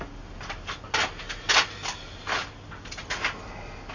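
A string of short, light knocks and scuffs at an uneven pace, roughly one every half second: handling and movement noise in a small workshop.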